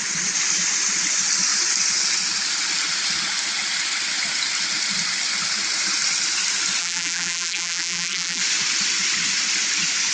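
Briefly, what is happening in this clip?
Creek water running steadily through and over a beaver dam of sticks and branches, spilling into the small stream below.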